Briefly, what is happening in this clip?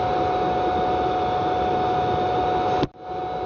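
Welding arc hissing steadily, with a constant high whine running through it.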